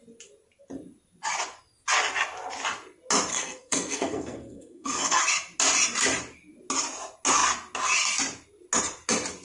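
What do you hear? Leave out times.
A metal spoon scraping and clinking against a metal kadhai in irregular strokes while stirring a thin, watery lentil dal, mixing in water that has just been added.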